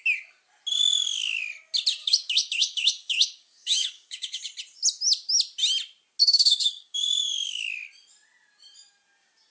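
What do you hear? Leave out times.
Orange-headed thrush singing.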